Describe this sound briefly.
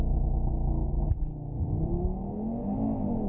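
Audi TT RS's turbocharged 2.5-litre five-cylinder engine under full-throttle acceleration, heard from inside the cabin. The pitch climbs steadily and drops sharply at each of several quick upshifts. Each gear pulls longer as speed builds past 200 km/h.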